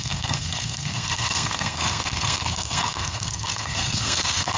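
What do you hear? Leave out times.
A pile of dry leaves burning, crackling with irregular sharp snaps over a soft hiss.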